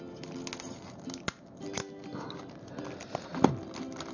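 Tight plastic shrink-wrap on a CD case crinkling and tearing as it is cut with scissors and peeled off, with many small sharp clicks and crackles.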